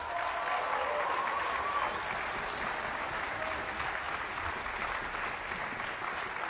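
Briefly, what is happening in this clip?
Large audience applauding.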